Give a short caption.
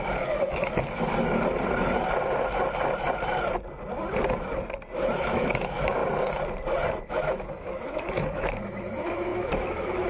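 Axial SCX10 II RC crawler's electric motor and geared drivetrain whining, rising and falling in pitch with the throttle as it drives through snow, heard up close from a camera on the truck.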